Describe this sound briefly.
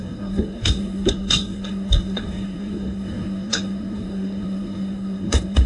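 Wooden rolling pin rolling out dough on a silicone mat.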